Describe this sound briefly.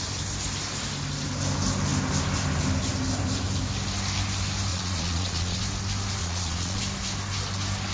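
Water spraying from a hose nozzle onto a wet, soapy rug in a steady hiss, with a steady low hum underneath.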